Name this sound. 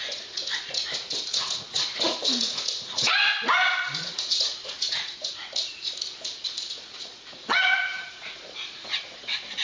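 dog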